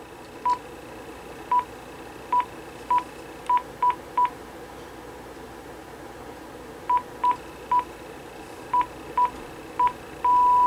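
Panasonic KX-TG9471 base unit making key-press beeps: about a dozen short beeps at one pitch, irregularly spaced, in two runs with a pause of nearly three seconds between, as the menu and navigation buttons are pressed. Near the end comes a single longer beep of about half a second, the phone's confirmation tone as the voice prompt setting is saved.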